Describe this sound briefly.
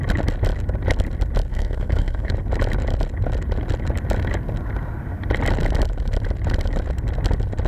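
Heavy wind rumble on the microphone of a bicycle-mounted camera, broken by frequent knocks and rattles as it jolts over the rough, patched road shoulder.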